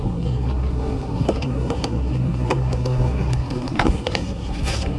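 Boat engine idling with a steady low hum, with a few light clicks and knocks from handling on deck.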